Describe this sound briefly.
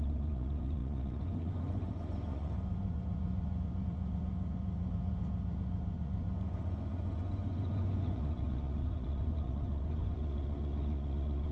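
1995 Ford F150's 302 V8 idling through a catback exhaust with an exhaust cutout, a steady rumble.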